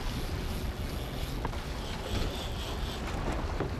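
Steady low rumble of a sportfishing boat's engine running, with wind buffeting the microphone on deck.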